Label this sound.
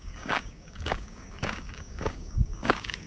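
footsteps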